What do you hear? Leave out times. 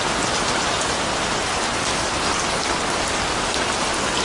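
Steady rain falling, an even hiss with many scattered sharp drop ticks.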